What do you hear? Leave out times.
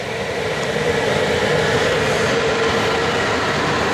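Romanian CFR electric locomotive of the class 40/41/45 family hauling a passenger train past, its running noise steady with a few held tones over a rumble. It grows louder as it approaches.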